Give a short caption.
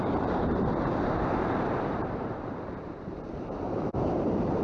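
Sea waves breaking and washing up a sandy shore.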